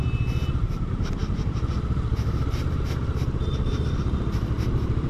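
Motorcycle engine running steadily while riding, heard close from the bike itself, with road noise.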